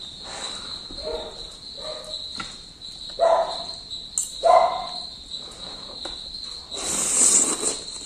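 Eating sounds from a bowl of thukpa noodles: soft mouth sounds about three and a half and five seconds in, then noodles slurped with a hissing suck about seven seconds in. Throughout, a steady high-pitched insect-like trill sounds in the background.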